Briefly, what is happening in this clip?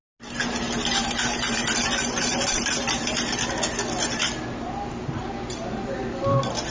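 Wire balloon whisk beating dalgona coffee paste (instant coffee, sugar and water) in a ceramic bowl: fast, rattling strokes of the wires against the bowl as the mixture is whipped toward a thick foam.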